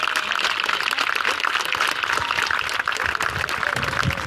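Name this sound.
applause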